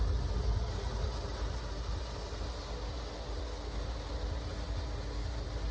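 Hair dryer running steadily: a loud, even rush of air with a steady motor hum under it.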